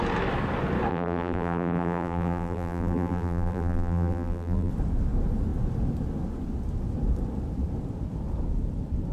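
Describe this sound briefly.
Thunder.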